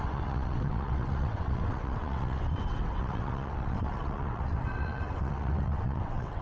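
Steady outdoor background noise, a low rumble with hiss above it, with a short high beep about four and a half seconds in.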